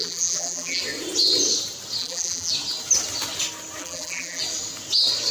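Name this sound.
pigeon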